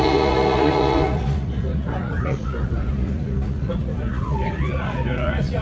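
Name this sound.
train horn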